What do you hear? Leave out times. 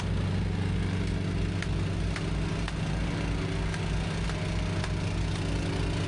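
An engine of paving or earthmoving equipment running steadily at constant speed.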